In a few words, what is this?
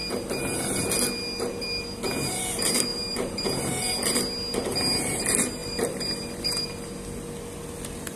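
ticket printer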